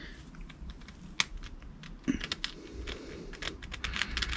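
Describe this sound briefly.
Metal pick scratching and ticking against a small steel brake caliper bolt.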